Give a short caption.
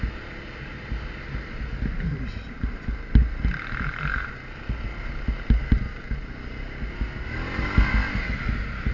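An ATV engine running under way on a snowy trail, heard from a camera mounted on the quad, with a low rumble and several knocks as it jolts over the bumps.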